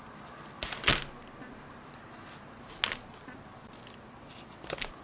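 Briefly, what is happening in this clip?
Kitchen knife cutting raw chicken breast on a plastic cutting board: many quick, light taps of the blade on the board, with soft squishing of the meat.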